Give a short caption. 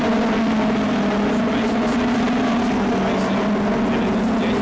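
A pack of winged mini sprint cars racing on a dirt speedway oval, their engines at high revs in a loud, unbroken drone whose pitch wavers up and down as the cars lift and accelerate through the turns.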